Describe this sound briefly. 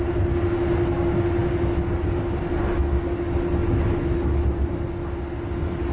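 Wuppertal Schwebebahn suspension railway car running along its overhead rail, heard from inside the driver's cab: a steady low rumble with a constant hum over it.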